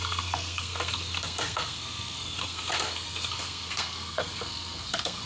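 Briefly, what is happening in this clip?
Irregular sharp clicks from a PowerBook 500-series trackpad button being pressed, about a dozen in all, over a low steady hum.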